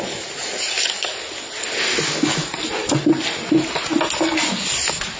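Congregation stirring in a church after the service: scattered knocks and shuffling, with faint murmured voices in the middle.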